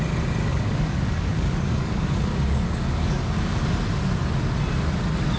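Dense road traffic passing at close range: many motor scooters and motorcycles with a few cars, their engines running together in a steady hum.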